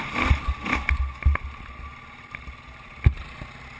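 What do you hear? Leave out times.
Enduro dirt bike engine running while ridden off-road, heard from on the bike, its pitch rising and falling with the throttle.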